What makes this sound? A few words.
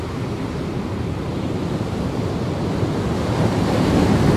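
ocean waves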